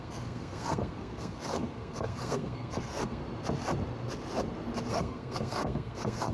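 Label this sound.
plastic bag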